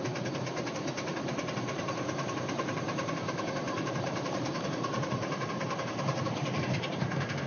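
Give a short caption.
Miniature steam locomotive working a passenger train: its exhaust chuffs fast and steadily, mixed with the rattle of wheels on the track.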